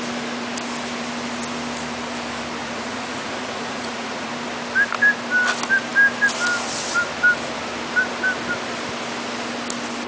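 A person whistling a short run of about a dozen brief notes that drift slightly down in pitch, starting about halfway in, over a steady low hum.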